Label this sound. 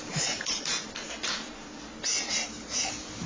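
clicks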